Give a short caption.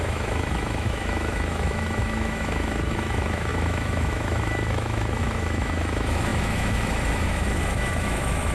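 Twin-engine Airbus helicopter running on the ground with its main rotor turning: a steady high turbine whine over the rotor's low, pulsing thrum.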